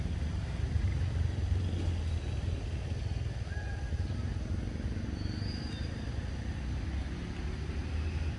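Steady low rumble throughout, with a few faint short high chirps about three and five seconds in.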